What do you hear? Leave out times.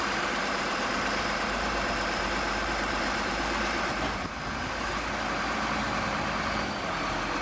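Diesel engine of a 2002 Volvo 730 VHP motor grader idling steadily.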